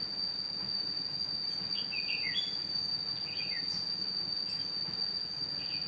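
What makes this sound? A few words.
bird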